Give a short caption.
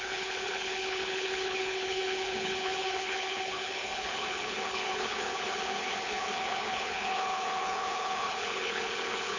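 MillStep PA1050 CNC engraving machine at work: its high-frequency spindle runs with a steady high whine while a 60° engraving bit cuts lines into the workpiece, with a continuous cutting noise.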